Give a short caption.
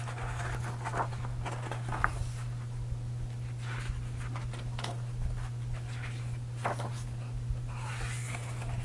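Pages of a large 128-page hardcover photo book being turned by hand: faint, irregular paper rustles and flicks, over a steady low hum.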